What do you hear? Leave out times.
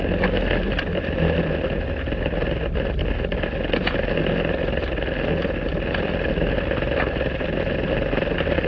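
Steady, muffled hum of a boat motor heard underwater through a submerged action-camera housing, with faint scattered ticks.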